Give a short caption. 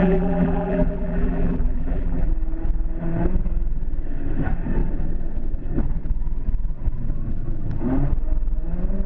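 BMW E30 rally car's engine at full throttle on a stage, heard inside the caged cabin: the pitch climbs through each gear and drops at every shift, several times over, with sharp clicks and knocks in between.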